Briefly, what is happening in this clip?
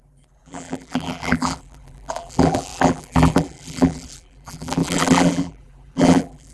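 A short block of old rough-sawn sycamore 2x4 with a rusty nail in it, handled on a wooden workbench: an irregular run of wooden knocks and short scrapes as it is picked up, turned over and set down.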